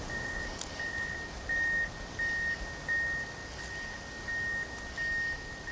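Vehicle backup alarm beeping steadily, about one and a half high beeps a second, over a low rumble of distant engines.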